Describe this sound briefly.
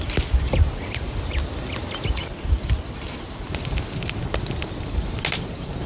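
Birds chirping now and then in woodland, with a few sharp isolated clicks or knocks that stand out above them.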